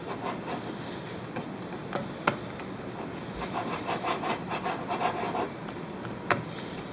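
Wire whisk beating thick waffle batter in a glass bowl: soft, rhythmic scraping and squelching strokes, with a couple of sharp clicks of the whisk against the bowl's side.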